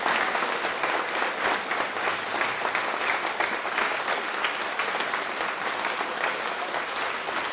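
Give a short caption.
Audience applauding.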